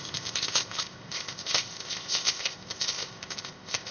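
Foil wrapper of a baseball trading-card pack being torn open and crinkled by hand: a run of irregular, crackly rustles and rips.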